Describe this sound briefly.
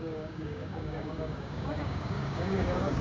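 Street traffic: a motor vehicle passing on the road.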